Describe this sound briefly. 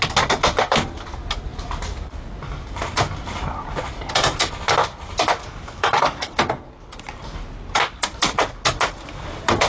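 Airsoft gunfire.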